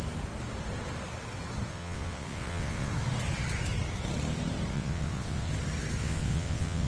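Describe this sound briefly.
Busy city road traffic passing close by.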